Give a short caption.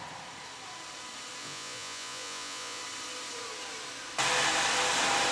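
A side-impact crash.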